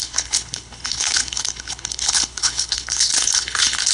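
Trading-card pack wrappers crinkling and rustling in the hands, with tearing as a pack is ripped open. The sound comes as a string of irregular short rustles.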